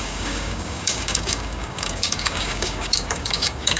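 Scattered small clicks and light rattles of wiring and plastic parts being handled by hand, at irregular moments.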